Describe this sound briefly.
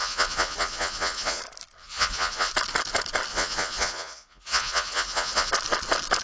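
Handmade rattle of salmon skin stretched over an oyster shell.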